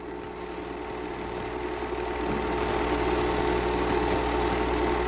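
Home-movie film projector running: a steady mechanical whir with a constant hum, growing louder over the first few seconds and then holding steady.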